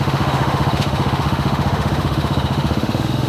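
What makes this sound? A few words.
motorcycle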